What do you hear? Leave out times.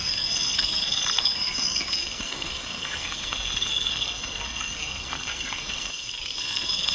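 Night insects chirping in steady, evenly repeated pulses, high-pitched.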